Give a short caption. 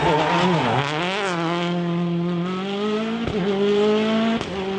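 Citroën DS3 rally car engine at full throttle.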